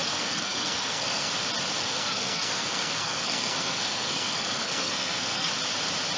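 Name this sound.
waterfall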